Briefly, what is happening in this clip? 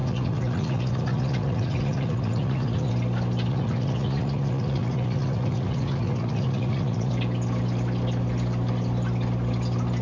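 A steady low electrical hum, unchanging throughout.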